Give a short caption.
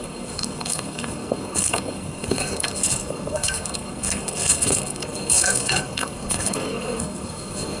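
Crisp bacon being handled and chewed close to the microphone.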